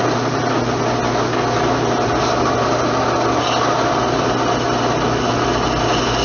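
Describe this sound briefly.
Drill press motor running steadily, spinning a leather strop wheel with a skew chisel held against it for stropping.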